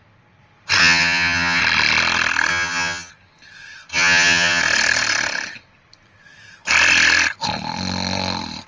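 A man's voice making three long, rasping breathy exhalations of about two seconds each, with mouth open and no words.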